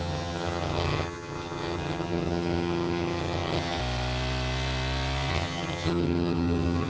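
Motocross bike engine revving. Its pitch climbs slowly for about six seconds, then swings up and down quickly near the end.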